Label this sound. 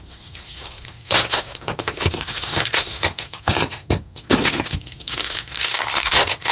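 booster pack wrapper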